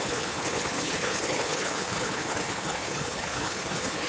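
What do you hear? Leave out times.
Large band sawmill running steadily with a constant motor hum, its blade sawing through a teak log.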